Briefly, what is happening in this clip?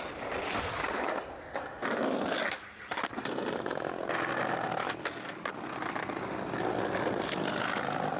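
Skateboard wheels rolling over paving bricks and concrete, broken several times by the sharp cracks of tail pops and boards landing.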